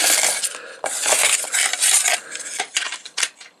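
Hard plastic action-figure parts clicking, rattling and scraping as they are handled, with a wing being worked off and onto its peg. There are irregular scrapes through the first half and a few sharp clicks near the end.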